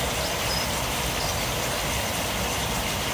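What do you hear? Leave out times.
Steady rush of water from a garden pond's waterfall pouring into the pond, with small birds chirping briefly a few times.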